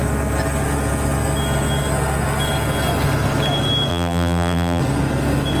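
A smoke alarm in the burning room sounding its evacuation pattern: short high beeps in threes, about a second apart, with a pause between groups. Under it runs a louder steady low drone like an idling engine.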